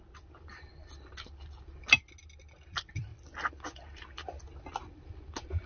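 Close-up mouth sounds of a man eating braised pork spareribs: irregular wet clicks and smacks of chewing and biting meat. There is one sharp, ringing clink against the plate about two seconds in.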